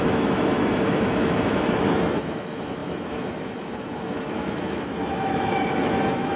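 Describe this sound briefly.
Japanese diesel railcar train pulling in along a station platform, its running noise continuous.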